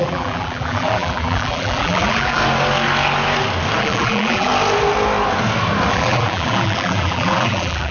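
Mega truck's big engine revving hard, its pitch rising and falling as the truck charges over the dirt course.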